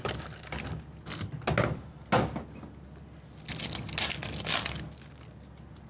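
Trading-card pack wrapper crinkling and tearing open, with a longer burst of crinkling about four seconds in, after a few shorter rustles as the pack is handled and pulled from its cardboard box.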